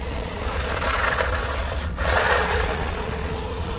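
Haiboxing 2997A brushless RC truck running on a 2S battery over asphalt: a rushing motor-and-tyre noise with a faint steady whine. It swells, cuts out briefly about halfway through, then comes back louder and eases off.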